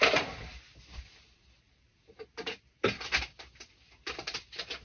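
Cards and a storage box being handled: a series of short, light rustles and soft clatters with brief pauses between them.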